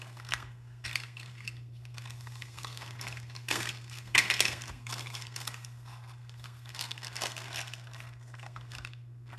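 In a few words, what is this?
plastic bag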